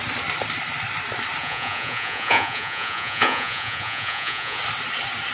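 Cooked rice being stirred and turned in a hot nonstick pan of melted jaggery syrup with a silicone spatula: a steady sizzle with small scraping ticks, and two sharper knocks about a second apart midway through.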